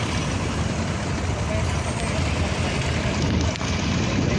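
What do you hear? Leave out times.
Steady low rumble of truck engines, with people's voices in the background.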